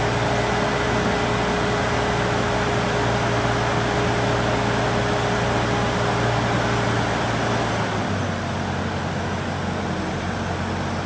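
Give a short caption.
Bobcat telehandler's diesel engine running at raised revs, with a steady hum, while the hydraulic boom lifts a full concrete skip.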